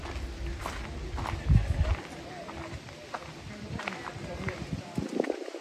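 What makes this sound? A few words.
footsteps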